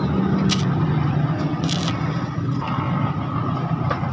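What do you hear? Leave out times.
Stick (arc) welding on a steel rickshaw brake shoe: the arc crackling and sizzling over a steady low hum, with a few sharp clicks.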